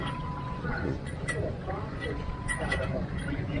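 A person's voice, faint and muffled, with short sounds like "mm-hmm", over a steady low rumble.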